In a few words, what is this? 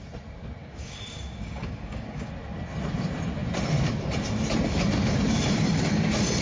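train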